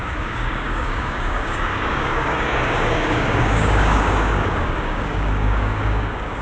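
Car driving past on a city street, its tyre and engine noise swelling to a peak about halfway through and then fading, over a low rumble of street traffic.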